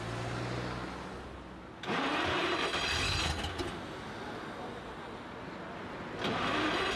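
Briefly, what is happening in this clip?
1947 Tatra 87's air-cooled overhead-cam V8 running at idle, its steady note broken by a few short quieter spells. Later on the pitch rises and falls with light blips of the throttle.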